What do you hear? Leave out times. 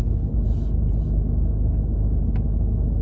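Steady low rumble of a car's cabin, engine and road noise, with a couple of faint ticks.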